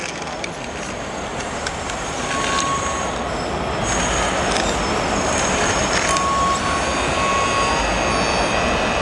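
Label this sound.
machinery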